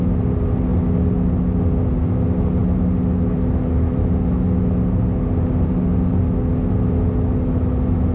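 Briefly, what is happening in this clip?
Airbus A319 cabin noise in flight, heard from a seat over the wing: a steady rush of air with a low engine drone.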